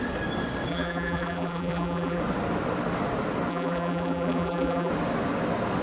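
Taiwan Railways EMU500-series electric multiple unit rolling past the platform, its wheels and running gear giving a steady rumble. A high, steady squeal sounds over it at first and fades out about a second in.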